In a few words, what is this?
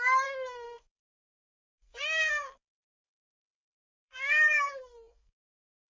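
cat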